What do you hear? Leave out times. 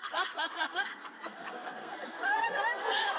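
Audience laughing, many voices at once, with a woman laughing among them.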